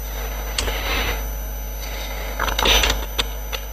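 A few faint computer keyboard keystrokes over near-silent room tone: a single tap just under a second in, then a quick run of three or four near three seconds.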